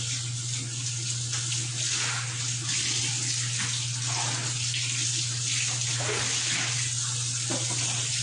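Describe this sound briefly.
Tap water running into a sink while a clear refrigerator shelf is rinsed and scrubbed by hand, with knocks of the shelf against the sink.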